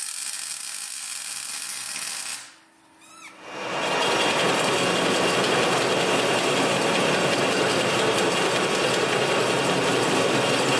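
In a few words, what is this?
metal lathe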